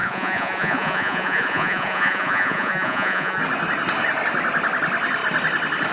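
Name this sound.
police siren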